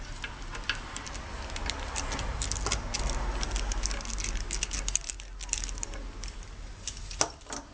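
Steel socket and driver working a bench vise's jaw-plate screws loose, with a run of sharp clicks and metal clinks that is busiest in the middle and thins out near the end.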